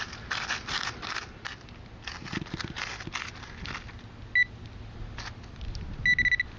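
Pinpointer probe scraping and crunching through crumbled dirt clods on newspaper, with a short beep from the pinpointer about four and a half seconds in and a quick burst of high beeps near seven seconds.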